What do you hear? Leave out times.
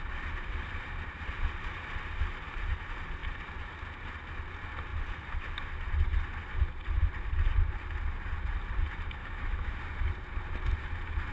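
Wind buffeting the microphone of a camera on a moving mountain bike, with a steady hiss of tyres rolling over a dirt trail and a few sharper jolts from bumps.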